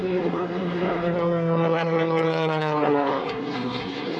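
Zivko Edge 540 aerobatic plane's piston engine and propeller droning as it flies its routine. The drone falls steadily in pitch for a couple of seconds, with a few sharp crackles in the middle, then settles to a lower steady note near the end.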